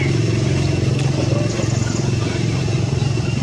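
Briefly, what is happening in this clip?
Steady low drone of a distant motorcycle engine that slowly fades.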